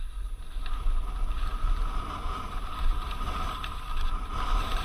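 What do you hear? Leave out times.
Skis sliding and scraping down wind-packed snow, with wind rumbling on the microphone.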